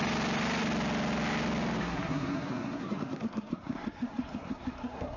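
The naturally aspirated 150-horsepower engine of a Star fire truck is revved once, its pitch rising and falling back over about three seconds. It then settles into a lumpy, pulsing idle with a strange, grunting sound.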